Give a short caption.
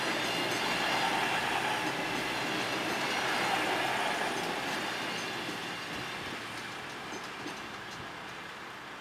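CrossCountry diesel passenger train passing at speed over a level crossing, its wheels clattering on the rails.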